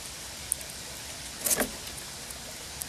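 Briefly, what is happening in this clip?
Grey squirrel cracking sunflower seed shells with its teeth: irregular small crisp clicks over a steady hiss.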